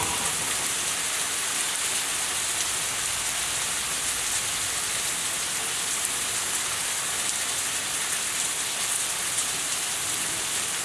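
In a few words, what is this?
rain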